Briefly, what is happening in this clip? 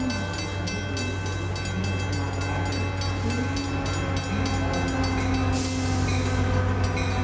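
EMD F59PH diesel locomotive with its 12-cylinder 710 engine running as it approaches and pulls a bilevel commuter train past, a steady low engine hum growing slightly louder as it nears.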